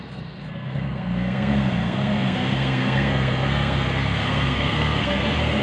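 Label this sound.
engine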